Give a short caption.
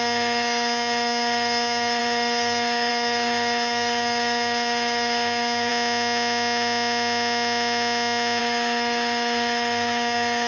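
Electric blender running at a constant speed, a steady motor whine.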